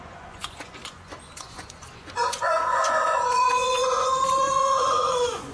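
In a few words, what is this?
rooster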